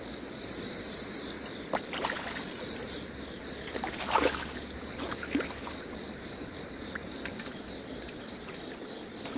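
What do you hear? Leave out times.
Insects chirping in a fast, even pulsing rhythm over steady outdoor background noise.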